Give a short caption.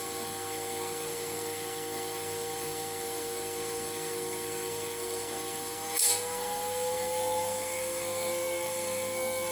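Enermax LIQMAX 120S all-in-one liquid cooler pump running, a faint whine of a few steady tones that edge up in pitch as its supply voltage is turned up from about 6.7 to 8 volts.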